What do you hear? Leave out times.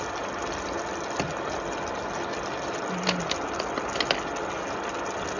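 Tomato and sardine sauce simmering in a nonstick pan, a steady bubbling hiss, with a few sharp taps and clicks of a wooden spatula against the pan.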